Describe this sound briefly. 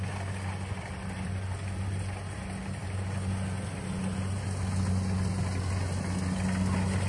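Kubota DC-70 rice combine harvester running under load as it cuts standing rice.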